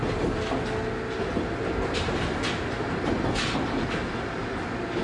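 JR West Series 103 electric commuter train running, heard inside the passenger car: a steady rumble of wheels on track with several sharp clacks over rail joints.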